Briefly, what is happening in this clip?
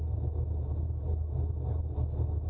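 Steady rolling noise of a road-bike ride at speed: a low rumble of tyres on asphalt with wind over the microphone, and a few short clicks.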